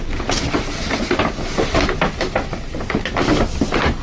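Paper shopping bag rustling and crinkling as a cardboard shoe box is pulled out of it, a string of crackles and scrapes.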